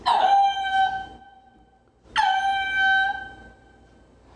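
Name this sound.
animal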